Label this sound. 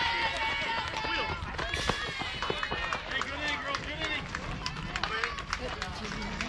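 softball bat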